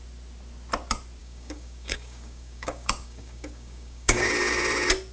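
A few light clicks, then the Take-A-Label TAL-3100T tamp label applicator's label feed runs for about a second, advancing the web to dispense one label, starting and stopping with a click. It is a test dispense to check where the label now stops on the peel plate after the label-advance setting was turned up.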